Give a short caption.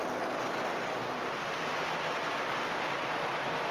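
O gauge model trains running on metal track.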